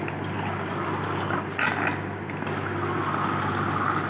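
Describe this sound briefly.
Distilled water squirted from a squeezed plastic wash bottle into a glass beaker, filling it in a couple of long streams, with a few soft clicks from handling the bottle.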